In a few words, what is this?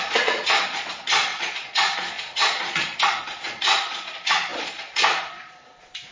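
metal clatter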